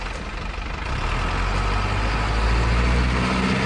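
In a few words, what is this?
truck engine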